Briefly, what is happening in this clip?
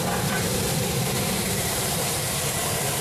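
Steady hiss and rush of a steam boiler's blower ring running open, pulling a strong draft of air through the firebox.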